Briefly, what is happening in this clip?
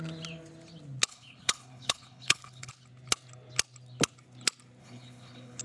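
Hammer strikes driving out a stuck part of a Briggs & Stratton Quantum engine.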